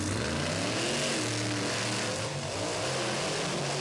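Two monster trucks launching side by side in a drag race, their engines revving hard, the pitch climbing as they accelerate away.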